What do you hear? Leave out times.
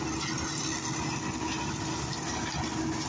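Mahindra Yuvo 575 tractor's four-cylinder diesel engine running steadily under load, driving a rear-mounted flail mulcher that shreds dry grass and brush.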